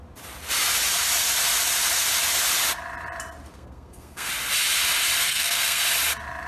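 Airbrush spraying paint in two bursts of hiss, each about two seconds long, with a quieter hiss between them.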